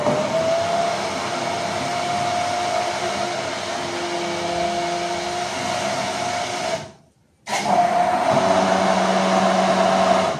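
Electric immersion (stick) hand blender running in a tall beaker, puréeing cooked blackberries. It runs steadily with a motor whine for about seven seconds, cuts out briefly, then runs again for about three more seconds.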